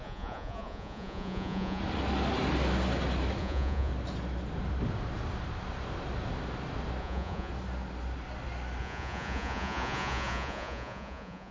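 Car and van engines running at low speed close by in street traffic, with a steady low hum and a swell of traffic noise that peaks about two and a half seconds in and again near the end.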